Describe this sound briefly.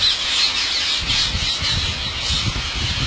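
A large flock of rose-ringed parakeets screeching, many shrill calls overlapping into a continuous din.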